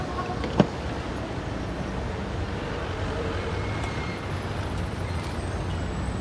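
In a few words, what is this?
street traffic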